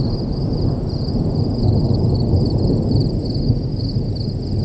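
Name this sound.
wind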